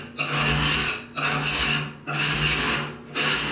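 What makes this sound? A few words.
paint scraper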